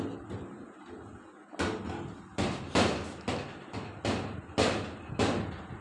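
A handheld microphone banged repeatedly against a metal filing cabinet: about a dozen irregular, ringing metallic bangs, loudest in the middle.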